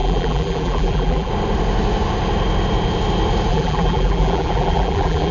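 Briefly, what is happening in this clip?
HO scale model train of Rio Grande diesel locomotives pulling coal hoppers, running steadily past with a continuous diesel engine sound over a low rumble.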